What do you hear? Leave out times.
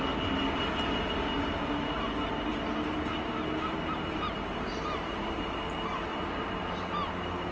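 A Class 66 diesel locomotive running light, its engine running steadily and slowly fading as it pulls away.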